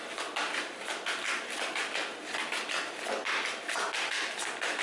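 A deck of large divination cards shuffled by hand: a quick, irregular run of soft taps and flicks as the cards slide and slap against each other, with a few longer sliding sounds.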